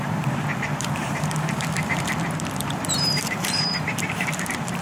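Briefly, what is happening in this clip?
Ducks quacking among a flock of waterfowl at a pond's edge.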